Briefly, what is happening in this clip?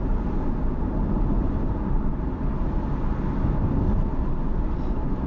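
Car driving along a paved road: a steady rumble of tyres and engine.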